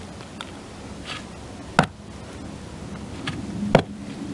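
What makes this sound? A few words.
knife stab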